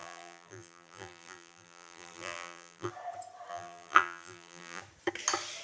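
Metal spoon stirring a damp spice paste in a ceramic bowl, scraping and giving a few light, irregular clicks against the bowl's side.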